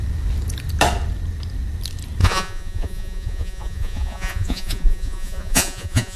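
Metal spoon clinking against a steel plate a few sharp times as food is spooned out, between softer sounds of rice being mixed by hand.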